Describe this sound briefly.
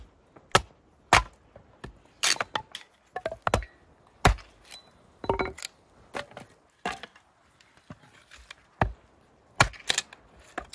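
Kitchen knife slicing button mushrooms on a wooden cutting board.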